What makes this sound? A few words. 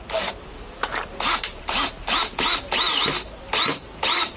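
cordless drill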